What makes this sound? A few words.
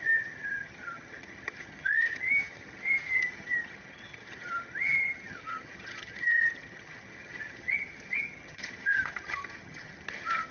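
whistling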